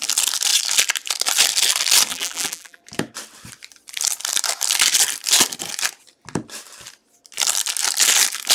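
Foil trading-card pack wrappers crinkling as they are torn open and handled, in three long stretches of about two seconds each, with a few short knocks between them.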